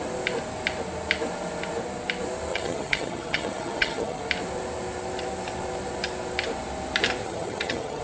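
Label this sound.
CNC router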